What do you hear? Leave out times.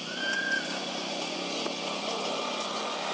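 An engine running steadily, a low mechanical hum.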